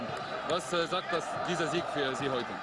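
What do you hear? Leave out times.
A man speaking, over steady background noise.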